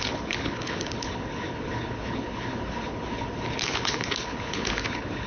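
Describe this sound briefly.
Plastic outer sleeve of a vinyl LP crinkling as the record is handled and turned over.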